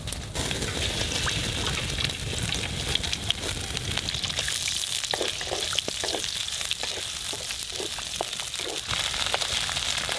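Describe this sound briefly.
Red spice paste frying in oil in a blackened wok over a wood fire: a steady sizzle with crackle, stirred with a wooden spatula.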